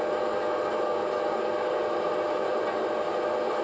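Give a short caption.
Steady noisy roar with a steady hum: the soundtrack of a fire-test video of concrete, played over small loudspeakers.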